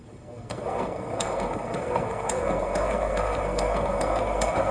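Sailrite LSZ-1 Ultrafeed walking-foot sewing machine starting up about a second in and stitching steadily through four layers of leather with piping. The machine's running sound carries sharp clicks a few times a second.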